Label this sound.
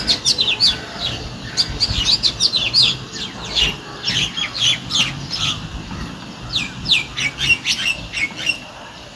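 sparrow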